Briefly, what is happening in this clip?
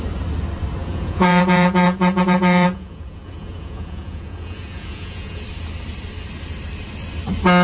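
Mercedes-Benz OH 1626 bus running on the road.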